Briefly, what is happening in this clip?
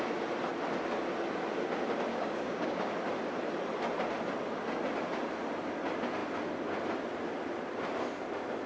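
KiRo 59 series diesel railcar set running across a steel trestle viaduct: a loud, steady rumble of wheels and engine on the steel bridge, with faint scattered clicks from the rails.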